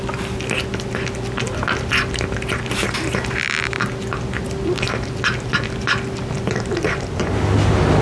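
A cat eating from a dish: irregular small crunching and chewing clicks, several a second.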